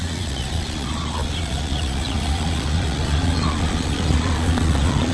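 Dumplings frying in a wok of hot oil, the oil sizzling, under a deep steady rumble that grows louder about halfway through, with faint voices in the background.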